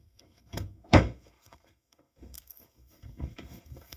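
A few knocks and thumps, the loudest about a second in, then softer scattered bumps.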